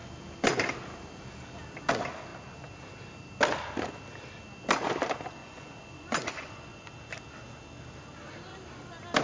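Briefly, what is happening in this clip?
An axe chopping into a log in an underhand chop.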